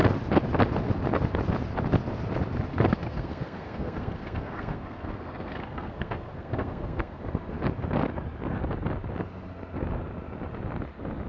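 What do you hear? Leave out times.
Wind buffeting a helmet-mounted camera microphone in rapid gusts on a moving motorcycle, with the Honda VFR1200's V4 engine running underneath.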